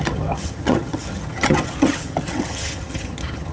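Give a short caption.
Hands handling and opening a cardboard collectible mini-helmet box: irregular knocks and rubbing of cardboard and plastic.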